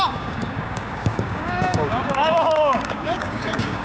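Footballers' shouts and calls on a small-sided pitch, with sharp thuds of the ball being kicked and struck. A burst of shouting comes around the middle as a goal is scored.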